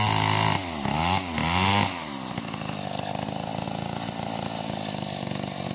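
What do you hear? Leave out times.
Stihl chainsaw with a 36-inch bar ripping a coconut log lengthwise, the engine running hard under load, its pitch dipping and recovering over and over as the bar bites into the wood.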